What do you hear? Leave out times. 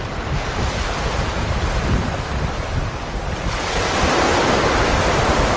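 Wind buffeting the microphone over a steady rushing of surf on an open beach.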